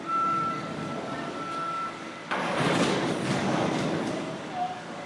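Galvanized steel feed silo being pulled over by a cable: a steady high whine over a low rumble for the first couple of seconds, then a sudden loud crash of grinding, scraping sheet metal about two and a half seconds in that fades over the next two seconds.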